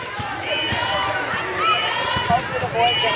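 A basketball being dribbled and sneakers squeaking on a hardwood court during live play, with many short squeaks overlapping throughout.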